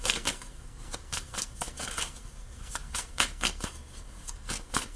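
Tarot deck being shuffled by hand: a quick, irregular run of short card clicks and riffles, several a second.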